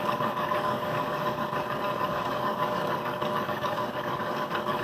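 Benchtop milling machine running at slow spindle speed, its four-flute end mill taking a light cut into a plastic model locomotive shell and making chips. The motor runs steadily with a faint steady tone.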